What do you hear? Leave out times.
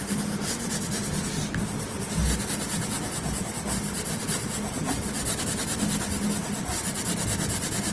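Colored pencil drawing on paper: faint, continuous scratchy strokes of shading.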